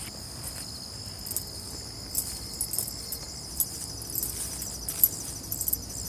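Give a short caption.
Crickets chirping in a steady high chorus, with scattered short clicks and knocks throughout.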